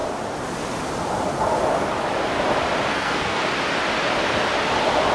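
Lagoon waves washing onto a sand beach in strong wind, the gusts buffeting the microphone with a low rumble. The wind picks up about two seconds in and stays stronger.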